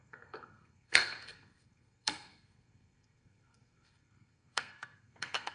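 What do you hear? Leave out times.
Sulun SC-213 side-by-side coach shotgun being reassembled: a run of sharp metal clicks and clunks as the barrels are hooked onto the action and the gun is closed.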